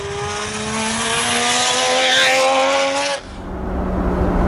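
Nissan Cefiro A31 drift car's turbocharged straight-six revving up steadily under acceleration, its pitch rising for about three seconds, then cutting off suddenly and giving way to a steady cabin drone and road noise.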